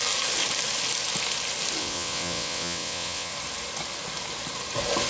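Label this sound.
frying onion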